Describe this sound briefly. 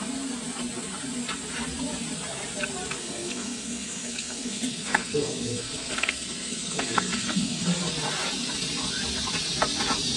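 Eating sounds up close: chewing and lip-smacking on fried chicken legs, with many short sharp clicks that come in two clusters, over a steady high hiss.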